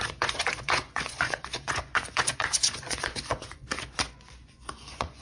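A tarot deck shuffled by hand: a quick, dense run of card flicks and slaps that thins out to a few scattered clicks after about four seconds.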